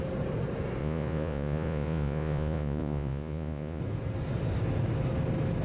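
Automatic tunnel car wash running around the car, heard from inside the cabin: a steady low rumble of spraying water and wash machinery, with a faint steady hum.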